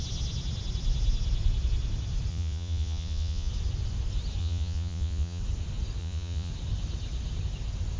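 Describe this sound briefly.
Insects trilling steadily over a low outdoor rumble.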